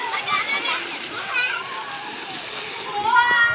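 Children splashing in a shallow swimming pool, a steady wash of splashing water under many high children's voices calling out.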